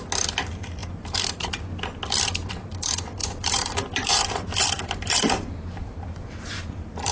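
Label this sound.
vise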